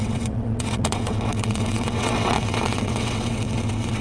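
Shielded metal arc (stick) welding arc crackling steadily from about a second in, as an electrode burns on magnetized steel pipe, over the steady hum of an engine-driven SAE 300 welding machine.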